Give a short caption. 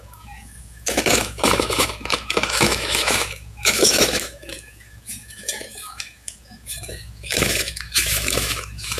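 Plastic-packaged merchandise crinkling and towels being shuffled by hand on a wire store shelf, in irregular bursts of rustling.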